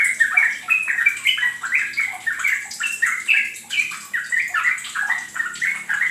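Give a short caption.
Yellow-vented bulbuls (trucukan) singing: a continuous, busy stream of quick bubbly chattering notes with no pause, the kind of recording played as a lure to set a pet trucukan singing.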